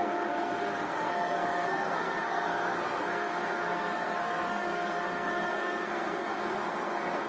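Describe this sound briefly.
Hybco tool and cutter grinder running while sharpening a countersink: a steady motor hum with extraction hiss.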